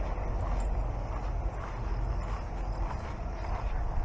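Footsteps rustling through tall grass, over a steady low rumble.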